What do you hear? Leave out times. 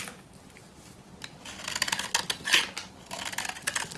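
A utility knife shaving slices off a bar of hard, dry vintage soap: crisp, crunchy scraping strokes in quick runs with sharp crackles, broken by short pauses between runs.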